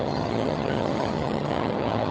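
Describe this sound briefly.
Intermodal freight train's cars rolling across a steel girder bridge: a steady, unbroken noise of wheels on rail.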